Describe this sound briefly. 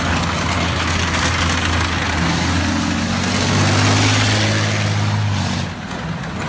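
Diesel engine of a tracked ZSU-23-4 Shilka anti-aircraft vehicle running hard as it manoeuvres.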